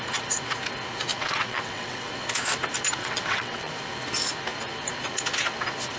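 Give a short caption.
Irregular clicks, clacks and metallic clinks of wooden hold-down clamps, star knobs, steel T-bolts and washers being unfastened, lifted and set down on a CNC router's MDF spoilboard, over a steady low hum.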